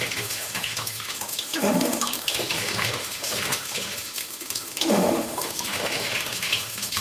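Water running out of a mixer tap as a Rainford electric storage water heater drains, with air being sucked into the tank to replace it. A steady rush of water, with a gurgle about two seconds in and again about five seconds in.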